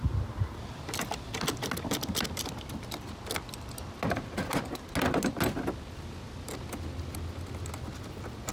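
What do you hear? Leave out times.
Scattered light metallic clicks and clinks of small hand tools being handled, coming in a few short clusters.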